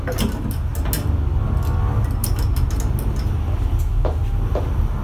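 Clothes hangers clicking and scraping on a shop's clothing rail as garments are hung up, a string of short sharp clicks over a steady low rumble.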